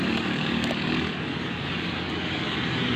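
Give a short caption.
A motor vehicle engine running steadily.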